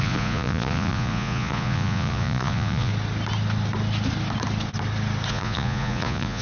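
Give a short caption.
A basketball being dribbled and bounced on a hard outdoor court: repeated sharp bounces at an irregular pace, over a steady low hum.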